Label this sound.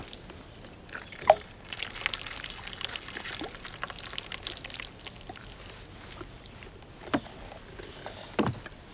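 liquid pouring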